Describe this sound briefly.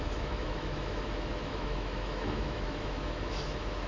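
Steady low rumble of a train carriage in motion, heard from inside the carriage.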